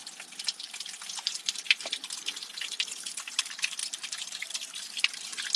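Water seeping down a wet rock face and dripping off it: many quick, irregular drips with a thin trickle under them.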